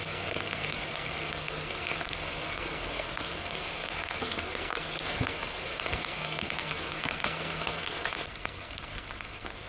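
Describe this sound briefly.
Rain falling steadily on leaf litter and wood.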